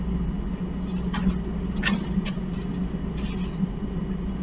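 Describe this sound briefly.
Steady low room hum.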